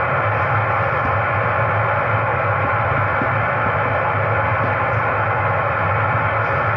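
Steady hiss and static of an HF amateur radio receiver tuned to a voice sideband channel, heard through its speaker between transmissions, with a low hum underneath.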